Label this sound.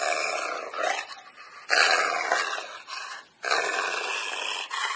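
dog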